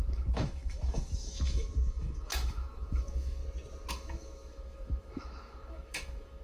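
A running desktop PC's fans giving a steady low hum with a faint tone, broken by several sharp clicks.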